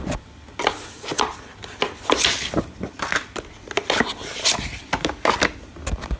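Cardboard and paper of a VHS box set being handled: a run of irregular rustles, scrapes and taps as the card insert is moved by hand.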